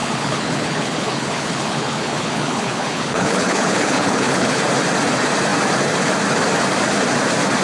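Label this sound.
river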